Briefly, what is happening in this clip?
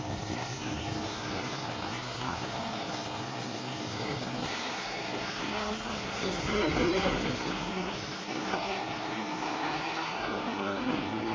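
Supercharged alcohol-burning engine of a Top Alcohol dragster idling steadily on the starting line.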